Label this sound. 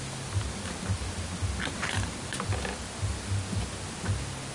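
nail-art tools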